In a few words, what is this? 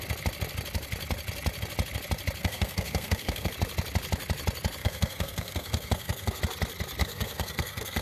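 hit-and-miss engine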